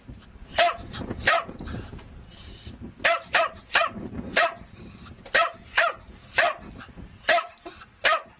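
A dog barking repeatedly: about a dozen short, sharp, high-pitched barks, some single and some in quick runs of two or three.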